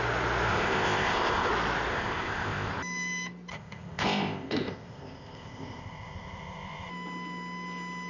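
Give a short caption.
A Mercedes SUV drives past: its road noise swells and fades.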